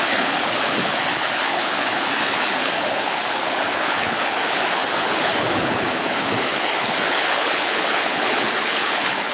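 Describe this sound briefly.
Wind rushing across the microphone, with waves washing on the shore beneath it: a steady rush of noise with no distinct tones or knocks.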